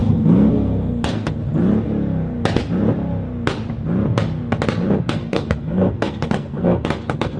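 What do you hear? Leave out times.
Tuned Mercedes-Benz E500 W212 twin-turbo V8 revving and accelerating, its exhaust firing rapid strings of loud pops and bangs from a stage 3 pops-and-bangs tune.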